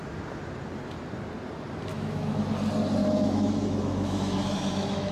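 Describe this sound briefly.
2015 Audi RS 7's twin-turbocharged V8 running.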